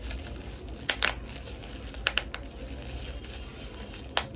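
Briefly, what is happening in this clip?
Bubble wrap squeezed and twisted between the fingers, crinkling.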